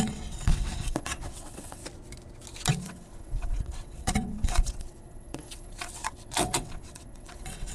reel to reel tape machine tape and spool handling threading2
handling, machine, reel, spool, tape, thread, threading, up